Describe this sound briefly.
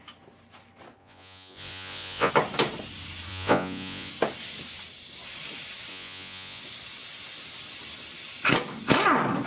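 Hand tools working the strut top-mount nuts: scattered short knocks and clicks of metal tools, over a steady hiss that starts and stops abruptly several times.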